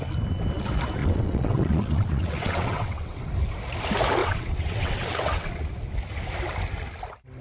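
Small waves washing in over sand at the water's edge, a hiss that swells and fades every second or two, over a steady rumble of wind on the microphone. The sound cuts out briefly near the end.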